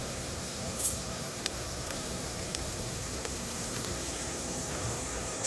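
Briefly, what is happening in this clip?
Fanuc industrial robot arm moving through its fuse-handling routine: a steady mechanical hum with a faint steady tone. Several brief, high, sharp hisses or clicks are spread through it.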